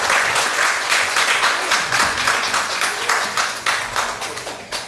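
Audience applauding, dense clapping that thins out and dies away toward the end.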